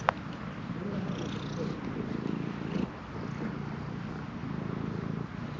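Orange-and-white cat purring steadily right by the microphone while being stroked. A single short sharp click sounds just after the start.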